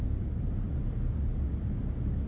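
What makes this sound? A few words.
truck engine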